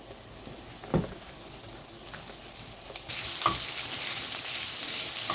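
Sliced chorizo frying with chopped onion in a pan, stirred with a plastic spatula. A sharp knock comes about a second in. About three seconds in the sizzling gets suddenly louder and stays so, with a few short spatula knocks against the pan.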